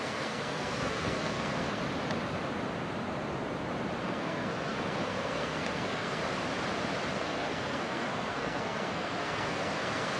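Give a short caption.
Surf washing onto a sandy beach, steady throughout, with wind on the microphone. In the later part there are scattered faint clicks.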